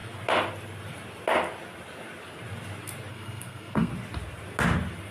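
Hands slapping and patting a piece of roti dough flat: four sharp slaps, two about a second apart near the start and two more close together around four to five seconds in.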